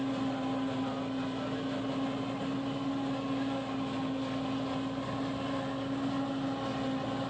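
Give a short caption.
Tractor diesel engine running under load, driving a forage harvester that chops standing maize and blows the chopped silage through its spout. It makes a loud, steady drone with one strong unchanging hum.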